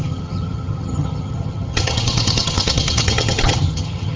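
JingGong MAC-10 electric airsoft gun firing one short full-auto burst of about a dozen shots a second, lasting just under two seconds and starting about two seconds in. The burst ends on one louder snap.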